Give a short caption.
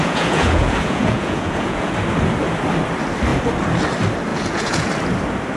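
Sea waves washing in, with wind gusting on the microphone: a steady wash of noise that swells now and then.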